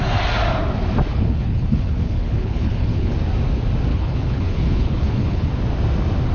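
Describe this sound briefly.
Wind buffeting the microphone over the steady road and engine rumble of a moving car.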